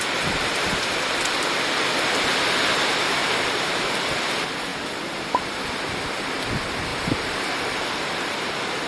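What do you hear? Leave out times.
A motorcycle engine running.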